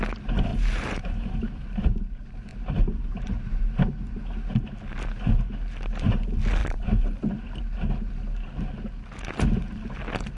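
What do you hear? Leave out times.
Optimist dinghy's hull slapping into chop.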